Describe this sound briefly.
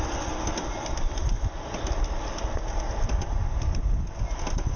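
Large-scale garden-railway model freight train of double-stack container cars rolling past on outdoor track. Its metal wheels rumble and click irregularly on the rails.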